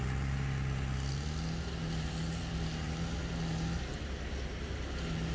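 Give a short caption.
Engine of the tree crew's equipment running steadily.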